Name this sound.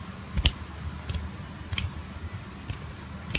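clicks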